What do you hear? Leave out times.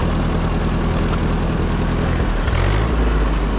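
Ford 8N tractor's four-cylinder flathead gasoline engine running just after start-up while pulling a V-shaped potato plow along a furrow.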